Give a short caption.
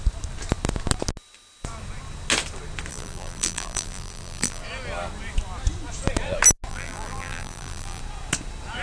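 Indistinct background voices of players and onlookers, with a few sharp clicks or knocks.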